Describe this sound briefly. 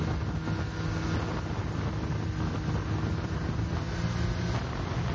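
Snowmobile engine running steadily at cruising speed, its pitch holding nearly even, with wind noise on the microphone.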